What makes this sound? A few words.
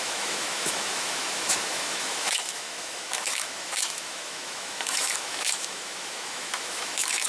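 pistol holster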